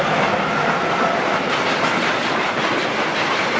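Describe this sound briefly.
Electric-hauled freight train of hopper wagons passing close by.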